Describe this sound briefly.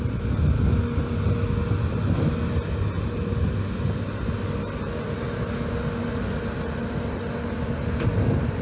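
2012 Kobelco SK210 hydraulic excavator running steadily, its diesel engine rumbling under a steady whine, with wind buffeting the microphone.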